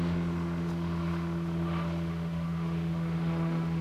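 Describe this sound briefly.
An engine running steadily, a constant hum that holds one pitch without rising or falling.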